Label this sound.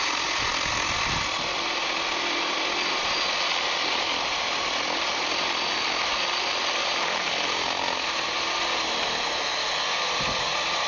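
chainsaw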